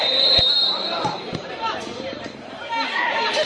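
A referee's whistle blown in one long steady blast that stops about a second in, stopping play for a foul, with players' and spectators' voices calling out across the pitch. A few dull thumps sound early on.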